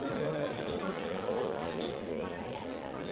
Royal Academy of Arts, Burlington House, Piccadilly, Mayfair, London, UK - Royal Academy of Arts Members cafe.
Royal Academy of Arts Members cafe. Recorded on a Zoom H2n.